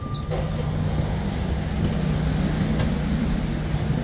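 Inside an AVE high-speed train carriage: a steady low hum with a rumble beneath it, which begins about half a second in. It follows a few sharp clicks near the start around the glass gangway doors between the cars.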